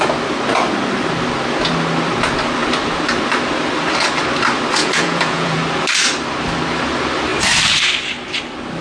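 A single loud rifle shot about three-quarters of the way through, with a short echo after it. Faint scattered pops and clicks come and go before it.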